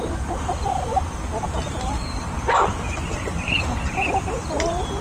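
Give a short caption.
Sanhuang hens clucking softly, with short calls on and off over a low steady hum.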